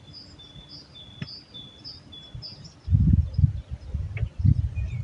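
A bird singing a quick repeated two-note phrase, a higher note and a lower note alternating about twice a second, which stops about two and a half seconds in. From there on, louder low rumbling bursts take over.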